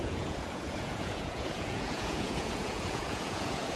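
Sea surf washing against a rocky shore, with wind buffeting the microphone: a steady rush of noise with a heavy low rumble.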